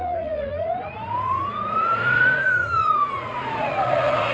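Rally safety car's siren wailing, its pitch sliding slowly down, up and down again in sweeps of about two seconds. The car's passing noise swells under it near the end.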